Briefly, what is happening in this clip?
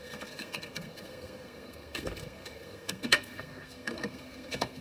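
Small clicks, knocks and a few short hissing bursts as a rusted fan motor is handled and sprayed from an aerosol can.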